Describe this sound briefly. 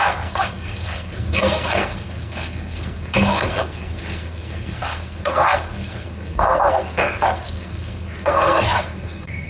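Spaghetti being tossed and stirred in a creamy sauce in a non-stick frying pan: a run of soft, irregular scrapes of the utensil and noodles against the pan over a faint sizzle.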